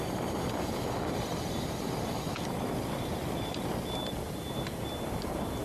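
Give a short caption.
Wind rushing over the microphone outdoors, a steady low rumble with scattered faint clicks.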